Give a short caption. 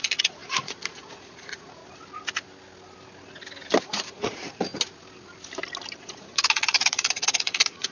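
Water sloshing and splashing in about five short bursts as sea urchin roe is rinsed by hand in a metal mesh strainer over a basin of water.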